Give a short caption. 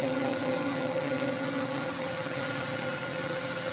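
Steady electrical and mechanical hum with a whine from a running Cincinnati Milacron Avenger 250MT CNC turning center, as its programmable tool-setter arm is brought down.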